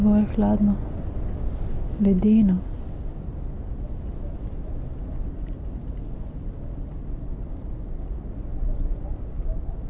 tree crown poems, Piramida - snow, wind and umbrella